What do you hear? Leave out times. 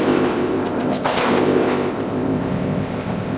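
Gunshots on an indoor firing range.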